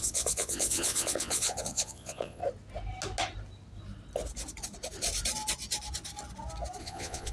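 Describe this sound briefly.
A toothbrush scrubbing the white rubber sole edge of a canvas shoe through detergent suds: rapid back-and-forth brushing strokes in two long spells.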